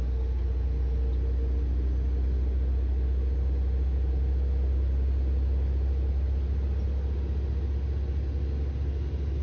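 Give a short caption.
Underfloor diesel engines of an Alstom Coradia LINT 41 (DB class 648) railcar running with the train at a standstill.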